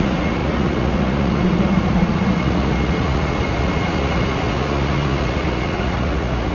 Norman Road, Deptford, London - Approaching Deptford Creek
Sounds collected as part of an MA research project exploring phenomenological approaches to thinking about the aesthetics and stewardship of public space. A sound gathered at the turning point leading walkers towards Deptford Creek - a narrow, sheltered waterway; an inlet and offshoot of London's snaking River Thames -, one of the most biodiverse landscapes for its size in London, and one of the rare 2% of Tidal Thames’ river edges to remain natural and undeveloped. The Norman Road entrance to this urban eco-site is elusive, veiled by various luxury flat complexes the walker becomes an intruder, as the the line between public and pseudo-public space becomes increasingly blurred. To reach the turning, the walker must first venture through the cacophony of commuter traffic combined with a tireless flow of construction vehicles, symptomatic of the untiring development projects absorbing public spaces in the Creekside area.